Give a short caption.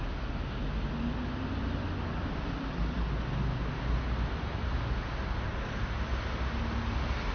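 City road traffic: a steady low rumble of cars and buses passing.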